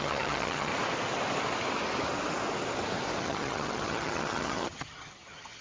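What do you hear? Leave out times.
Steady rushing of water over rocks in a shallow mountain stream.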